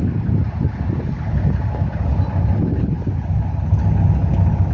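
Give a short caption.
Safari game-drive vehicle's engine idling, a steady low rumble.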